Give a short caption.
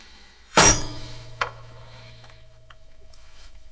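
Hammer striking a steel pin punch held against a Wilton bullet vise body, each blow a sharp metallic clink with a ringing tail.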